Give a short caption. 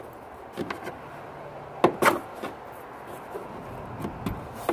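Plastic bike tyre lever prying at a car's plastic interior trim panel to release its clips: scattered sharp plastic clicks and knocks.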